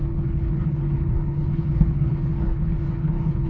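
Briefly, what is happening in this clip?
Airbus A320-214 cabin noise from a window seat: a steady low rumble of its CFM56 engines and airframe, with a steady hum and a fainter higher tone running through it.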